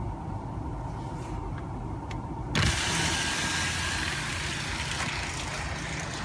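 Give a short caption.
Wind buffeting a phone's microphone in a snowstorm: a steady low rumble.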